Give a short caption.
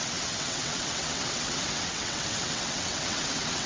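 The Yellow River's Hukou Waterfall: a heavy, silt-laden torrent plunging into a narrow gorge, making a loud, steady rush of falling water.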